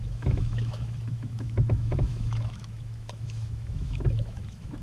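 Water splashing and slapping against a kayak's hull as it is paddled, in irregular small splashes over a steady low rumble.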